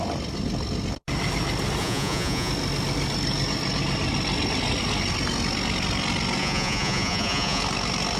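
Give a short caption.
Wooden fishing boat's engine running steadily with a thin high whine over the hum.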